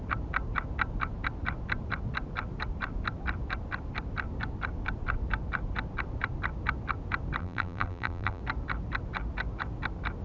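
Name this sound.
ticking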